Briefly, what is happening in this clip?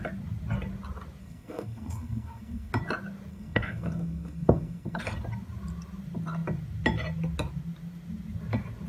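Metal spoon clinking and scraping against a glass bowl while stirring custard powder into cold milk.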